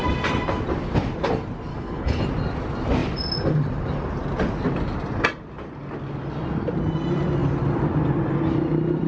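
R188 subway train on the 7 line running past on elevated track and pulling out, its wheels clacking over rail joints with sharp clicks. About five and a half seconds in, a loud click, and then a steady low hum takes over as the last cars go by.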